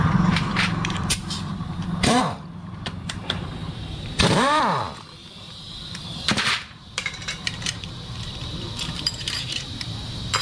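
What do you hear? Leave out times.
Metal tools clinking and scraping on a scooter engine being dismantled.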